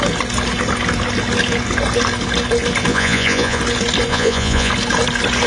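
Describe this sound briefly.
Water and Bitu-Ox 400 asphalt remover pouring in a steady stream from plastic bottles into a shallow plastic tub of tar.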